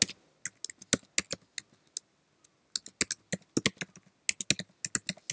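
Keystrokes on a computer keyboard: a web address being typed in two quick runs of clicks, with a short pause a little over two seconds in.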